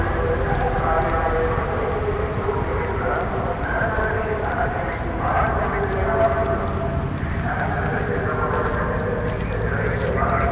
1.may in polabiny
1.may trip in polabiny pardubice
Severovýchod, Česko, European Union